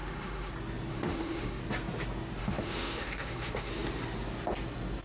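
A few light clicks and knocks of metal tools being handled on the milling machine table, over faint room tone. Just before the end it cuts suddenly to the steady motor hum and whine of the Bridgeport vertical mill running slowly in back gear.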